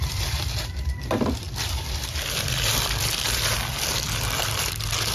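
Marinated minced beef being mixed in a bowl, a continuous rustling, squishing mixing noise that grows louder about halfway through.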